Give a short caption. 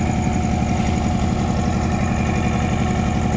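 An engine running at a steady idle: a low, even drone with a fast regular pulse and no change in pitch.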